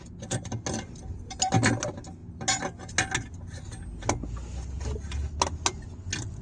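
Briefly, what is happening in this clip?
Scattered small metallic clicks and rattles of a headlight bulb's wire retaining spring clip and the halogen bulb being worked loose by hand and pulled out of the housing, over a low steady rumble.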